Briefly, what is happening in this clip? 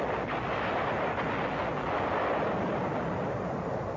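Pre-landing bombardment.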